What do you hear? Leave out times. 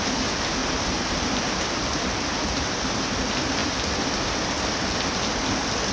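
Steady rain falling on foliage: an even hiss with countless small drops ticking through it.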